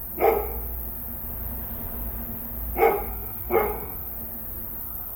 summer night ambience on the balcony of babica house
(SD702, Audio Technica BP4025)
Maribor, Slovenia, 31 July 2012